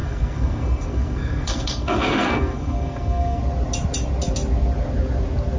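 Live feeder rat moving in wood-chip bedding: a short rustle about two seconds in, with a few light clicks before it and a quick run of clicks about four seconds in, over a steady low room hum.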